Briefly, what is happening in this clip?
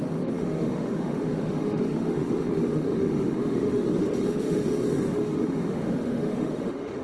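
Hand hammer striking red-hot steel on an anvil while curling the tip of a hook: a run of light, quick taps.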